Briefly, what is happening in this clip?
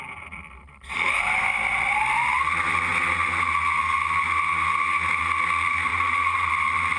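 Quadcopter motors and propellers whining steadily.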